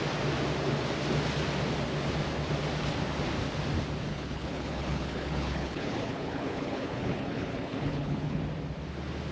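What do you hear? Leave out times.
Pilot boat underway at speed: rushing wake water and wind, loud and steady, over a low engine drone.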